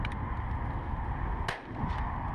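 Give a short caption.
Three shotgun shots.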